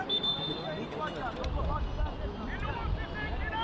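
Footballers' shouted calls carrying across an open grass pitch, several short voices one after another, with wind rumbling on the microphone from about one and a half seconds in.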